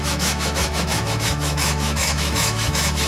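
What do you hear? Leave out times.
Hand saw cutting through a hardwood handle blank clamped in a vise.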